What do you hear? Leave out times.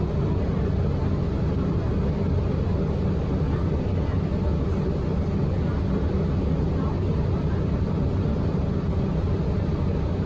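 Steady running noise of a 2017 Gillig BRT transit bus heard from inside the cabin: a low, even drone of the engine and drivetrain that holds without change.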